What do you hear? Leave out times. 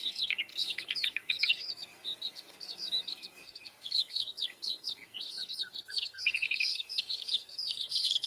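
A brood of young chicks peeping continuously, many short, high, downward-sliding peeps overlapping in a dense chorus.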